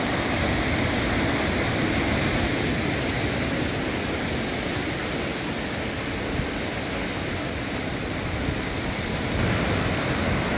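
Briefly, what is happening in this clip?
Sea surf breaking and washing over lava rocks along the shore, a steady rushing noise.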